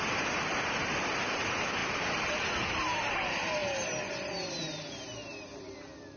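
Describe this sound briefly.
Turbocharger core spun by compressed air on a high-speed balancing rig: a loud steady rush of air with a high whine.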